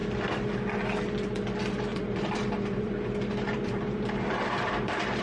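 Microwave oven running with a steady electrical hum, with a few small clicks and a rustle of handling near the end.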